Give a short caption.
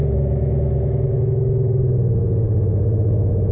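Car exhaust heard right at the rear tailpipes while driving.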